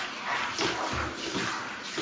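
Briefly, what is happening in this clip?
Water spraying from a handheld shower head onto a cat's wet fur as it is rinsed: a steady hiss of spray that changes as the head moves over the body.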